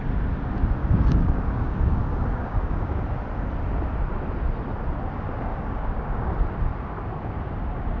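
Steady wind noise on the microphone, heaviest at the low end, with one sharp click about a second in.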